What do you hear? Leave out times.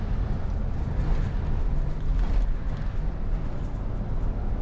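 A city bus driving, heard from the driver's cab: a steady low engine and road rumble.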